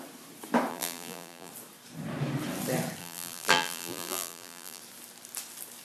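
Crinkling of thin plastic gloves and a knife handled against a cloth-covered table while cutting at a sardine, with a few sharp knocks, one near the start, one just before a second in and one at nearly four seconds.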